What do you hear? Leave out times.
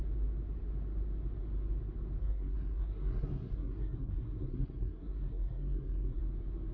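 Renault Clio IV's 1.2 TCe turbocharged four-cylinder petrol engine running steadily with road and tyre noise while the car drives through town. Brief whooshes come through a few times.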